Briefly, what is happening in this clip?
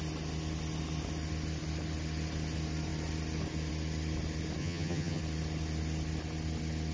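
Honda 10 hp four-stroke outboard motor running steadily under load, towing a tube with two riders.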